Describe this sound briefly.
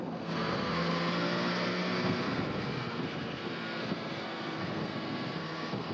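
Triumph Tiger Sport 660's three-cylinder engine and exhaust under way through bends. The revs rise and fall with the throttle.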